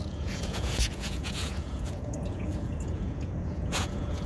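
Motor oil draining in a thin stream from the drain-plug hole into a plastic drain pan, pattering and splattering, over a steady low wind rumble on the microphone. A sharp knock about a second in, and a fainter one near the end.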